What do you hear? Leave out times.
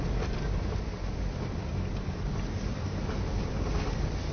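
Steady rumble of a car driving over an unpaved gravel road, heard from inside the cabin: engine, tyre and road noise.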